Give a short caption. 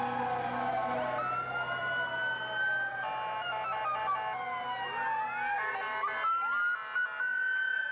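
Several fire-truck and emergency-vehicle sirens sounding over one another as the apparatus pass.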